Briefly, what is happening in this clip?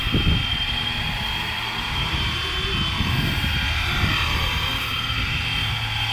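Electric RC helicopter, a FlyWing Bell 206 V2 power frame under a 3D-printed Cobra-style fuselage, in flight: the steady high whine of its motor and the hum of its rotors, with a few low rumbling gusts.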